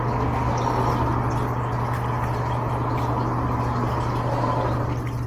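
Close-up chewing of a soft bun topped with omelette and pork floss: moist, squishy mouth sounds, with a steady low hum underneath.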